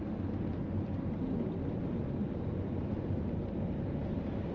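Steady engine and road noise of a campervan, heard from inside its cab while it drives along.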